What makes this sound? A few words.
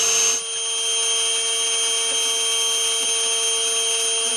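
vacuum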